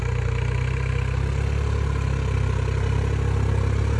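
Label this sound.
tractor engine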